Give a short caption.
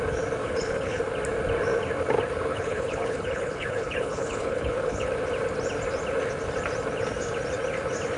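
Steady open-water ambience: a constant insect-like drone with many faint ticks.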